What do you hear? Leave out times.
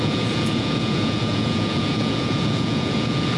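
Cabin noise inside a Boeing 777-200 on descent: a constant rush of airflow and jet engine noise with a thin, steady whine.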